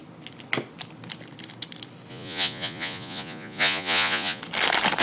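A foil trading-card pack being torn open and crinkled: a few light clicks of cards being handled first, then a short rustle, and near the end about a second and a half of dense crinkling as the foil wrapper tears.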